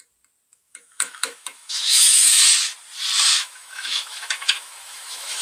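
Pink plastic-bag slime being worked with a spoon in a steel bowl, its plastic film crinkling and rustling in bursts after a few small clicks; the loudest burst comes about one and a half seconds in.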